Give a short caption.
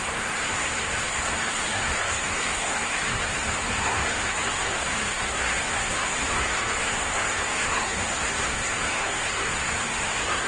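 Steady rushing of water: an even, unbroken hiss with a faint steady high tone above it.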